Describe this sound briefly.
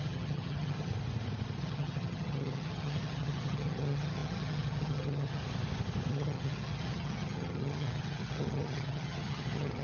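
A motorcycle engine running continuously, its pitch wavering up and down.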